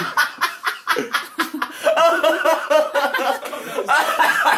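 People laughing, in rapid bursts, through the whole stretch.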